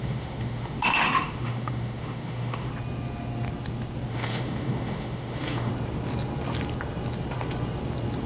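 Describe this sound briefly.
Hands kneading and squishing minced raw beef with a wet seasoning sauce in a pan: faint, soft squelching and crackling.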